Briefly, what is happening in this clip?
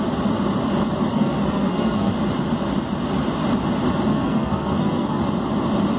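Jet airliner engines and airflow running steadily, heard inside the passenger cabin as an even low hum.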